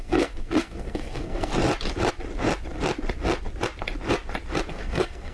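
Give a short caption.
Ice coated in matcha powder being bitten and chewed: a dense, rapid run of crunches and cracks.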